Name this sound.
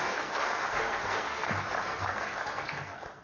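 audience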